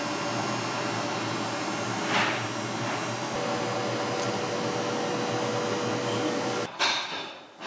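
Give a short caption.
A steady whirring drone like a running workshop machine or fan.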